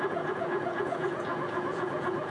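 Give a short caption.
Cabin noise inside an Airbus A321 taxiing.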